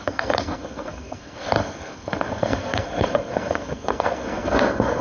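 A sheet of copy paper being folded and creased by hand against a tabletop: irregular rustling and crackling, with short taps and scrapes as fingers press the folds flat.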